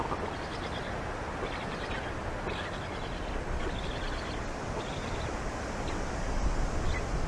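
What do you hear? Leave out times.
Birds chirping: many short, high chirps, scattered and overlapping.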